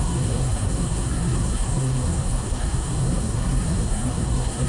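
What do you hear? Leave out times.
Steady background hiss with a low hum.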